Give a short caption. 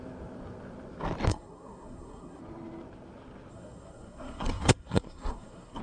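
E-bike rolling along a dirt road: steady tyre and road noise.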